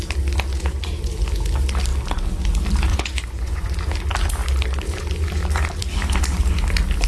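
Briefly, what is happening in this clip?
Steady crackling and popping over a constant low rumble.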